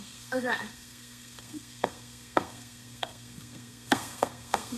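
A utensil clicking and scraping against a wooden bowl as guacamole is stirred, sharp irregular knocks about every half second, coming faster near the end, over a faint steady hum.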